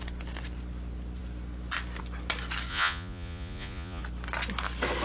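Handling noise from a cut iron-on vinyl piece on its clear plastic carrier sheet being picked up and positioned on a wood board: a few sharp clicks about one and a half and two and a half seconds in and a brief rustle near the end, over a steady low hum.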